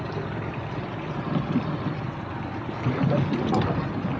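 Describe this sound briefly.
Wind and water noise around a small anchored fishing boat.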